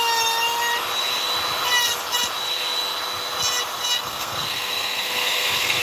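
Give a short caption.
Compact trim router running at high speed and cutting into a wooden carving, with a steady high whine over rough cutting noise.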